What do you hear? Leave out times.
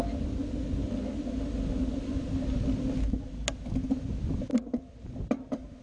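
Wind and road rumble on an action camera riding along on a bicycle.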